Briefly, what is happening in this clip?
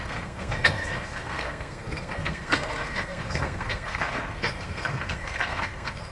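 Irregular light clanks, clicks and rattles from the Steam Elephant replica steam locomotive and its coal wagon as the train creeps slowly along the track on its geared drive.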